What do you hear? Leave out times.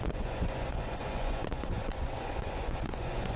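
Porsche 914's 2.0-litre air-cooled flat-four running steadily at a cruise, heard from behind the cabin, with wind noise from the open top and crackling static on the microphone.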